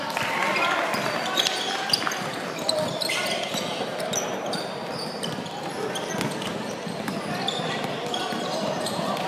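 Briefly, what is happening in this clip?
Live indoor basketball game sound: a basketball bouncing on a hardwood court, with short sharp knocks and squeaks, under the calls and chatter of players and spectators, echoing in a large gym hall.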